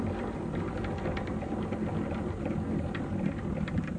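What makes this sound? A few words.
toolbox lift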